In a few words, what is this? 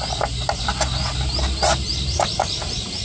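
bamboo splitting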